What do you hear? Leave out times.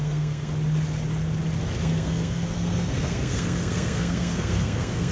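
Triple Mercury 300 hp outboard engines running at speed with a steady drone, over the rush of water and wind.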